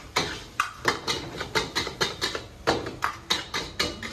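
Metal ladle and spatula knocking and scraping against a wok while fried rice is stir-fried, a fast run of about four clacks a second.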